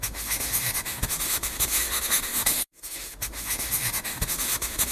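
Pen scratching across paper in quick strokes as a line drawing is sketched, with a brief pause about three seconds in.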